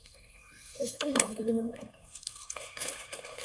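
Wood fire crackling in a metal fire-pit basket: faint scattered pops and snaps, more of them in the second half.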